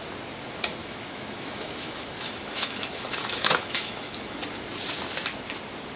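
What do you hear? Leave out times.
A Ragdoll cat biting and kicking a small fabric catnip toy, heard as scattered soft clicks and rustles over a steady faint hiss.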